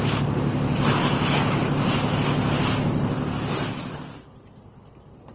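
Fishing boat underway: its engine runs with a steady hum under the rush of wind and wake water. The sound drops away suddenly about four seconds in, leaving only a faint low background.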